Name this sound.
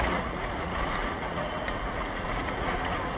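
car horn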